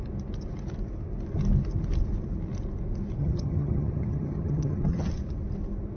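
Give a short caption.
Road noise heard inside a moving car's cabin.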